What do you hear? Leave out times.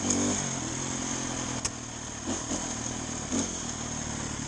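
Motorcycle engine running at varying throttle, rising and falling in pitch with repeated short blips of revving as the bike works along a rough trail. Rushing wind noise comes in underneath.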